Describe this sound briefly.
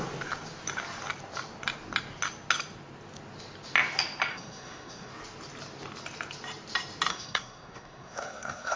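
Metal spoon clinking and scraping against a stainless steel mixing bowl in scattered light taps.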